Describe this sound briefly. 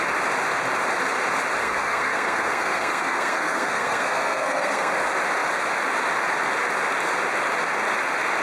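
Audience applauding steadily, a dense even clapping that neither builds nor fades.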